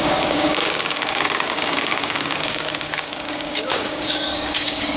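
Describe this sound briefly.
Cable stripping machine running with a steady electric-motor hum as a thick armoured cable is fed through its rollers. Scattered sharp cracks and clinks come as the plastic sheath and corrugated aluminium armour are cut and split.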